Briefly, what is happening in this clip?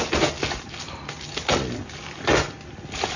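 Small items and their packaging being handled: a few sharp clicks and knocks.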